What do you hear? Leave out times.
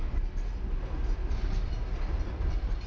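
Freight train of boxcars rolling past close by: a steady, loud rumble of steel wheels on rail, with faint irregular clatter from the cars.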